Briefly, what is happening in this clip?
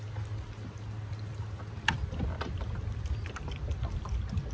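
Small waves lapping against a boat's hull, with a low rumble and scattered faint ticks.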